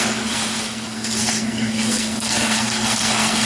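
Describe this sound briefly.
Fabric of a deployed airbag rustling as it is handled and pulled apart, with a few small clicks.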